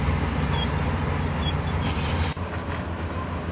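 Heavy diesel engine of earthmoving machinery running steadily at a low pitch, with an abrupt break a little past halfway, after which it runs slightly quieter.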